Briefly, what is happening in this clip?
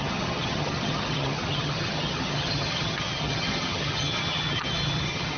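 Wind chimes tinkling lightly over steady wind noise.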